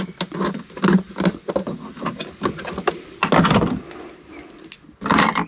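Irregular clicks, taps and rattles of small plastic engine-bay parts being handled: an electrical connector and clip being unplugged and worked loose by hand. There are a few louder knocks and scrapes near the middle and shortly before the end.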